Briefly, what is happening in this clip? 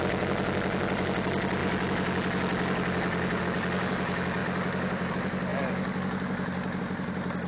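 A 1982 Honda Gold Wing's flat-four engine idling steadily.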